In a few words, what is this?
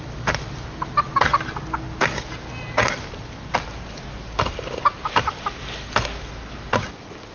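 hoe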